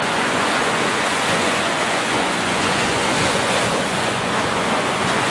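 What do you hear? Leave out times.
Small sea waves breaking and washing up a sandy beach: a steady, continuous surf wash.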